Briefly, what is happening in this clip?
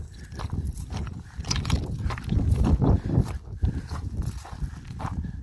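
Footsteps crunching and scuffing over loose stones and gravel on a dry rocky lakeshore, an uneven run of short crunches with low rumbling swells between them.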